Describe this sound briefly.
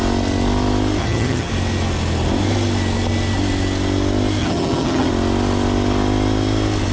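Kawasaki KLX230SM's single-cylinder four-stroke engine running through a Delta Barrel4-S slip-on exhaust under riding load, its pitch rising and dropping over and over as the throttle is opened and closed and the gears change. Steady wind rush on the action camera's built-in microphone runs under it.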